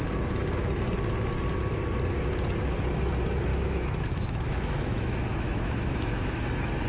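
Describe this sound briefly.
Steady road and traffic noise from driving through town traffic: engine and tyre noise running without a break.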